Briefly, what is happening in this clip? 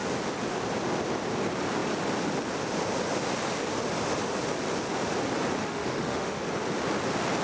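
Loud, steady rush of airflow over the on-board camera's microphone of a Bixler RC plane in flight.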